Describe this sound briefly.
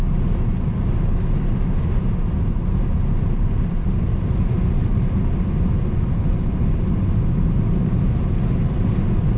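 Car driving at a steady speed: a constant low rumble of road and engine noise.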